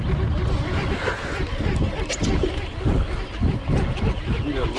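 Wind buffeting the microphone in a steady low rumble on a small boat at sea, with water moving around the hull and scattered light knocks; a brief voice comes in near the end.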